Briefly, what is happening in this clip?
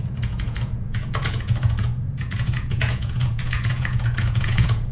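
Typing on a computer keyboard: rapid runs of keystrokes in bursts, with brief pauses between them, over a steady low hum.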